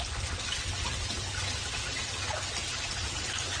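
Water trickling steadily into an aquaculture fish tank from its filter return pipes, over a low steady hum.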